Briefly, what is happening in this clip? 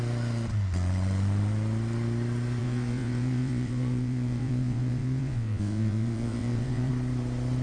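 A UAZ off-roader's engine revving hard under load as it climbs a muddy slope. Its pitch rises and falls in long swells several times as the driver works the throttle.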